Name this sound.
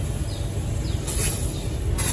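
scrubbing brush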